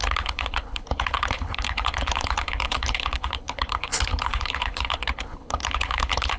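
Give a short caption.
Fast touch-typing on a mechanical keyboard fitted with partly lubed Gateron Optical Brown tactile switches, spring-swapped and filmed: a rapid, continuous stream of key clacks with a few brief pauses.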